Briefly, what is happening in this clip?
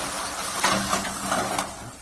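Dry grass, vines and dead leaves rustling and crackling as brush is poked and pushed aside with a stick.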